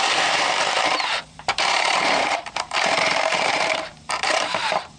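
Cordless drill boring a large bit through a rigid foam skull to open up the jaw from under the chin. The drill runs in four or five bursts, each stopped briefly before it starts again.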